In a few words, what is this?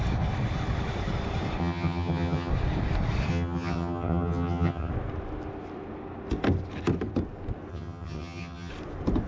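kayak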